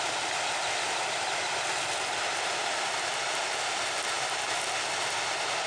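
Waterfall rushing steadily, an unbroken hiss of falling water.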